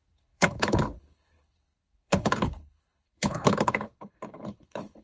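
Plastic Minion toy figures dropped one after another onto a wooden cupboard shelf: three clattering thumps, about a second apart, with smaller knocks as they settle.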